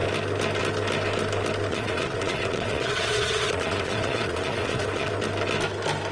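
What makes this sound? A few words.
roller machine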